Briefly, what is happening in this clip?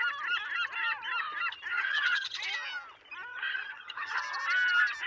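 A flock of birds calling.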